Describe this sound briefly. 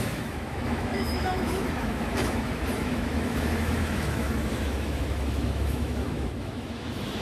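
City street traffic noise.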